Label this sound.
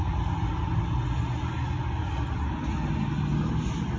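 rumble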